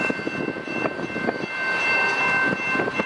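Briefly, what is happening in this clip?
Canadian Pacific coal train with an ES44AC locomotive and loaded hopper cars rolling past, its wheels rumbling on the curving track. Several steady high-pitched tones sound together over the rumble.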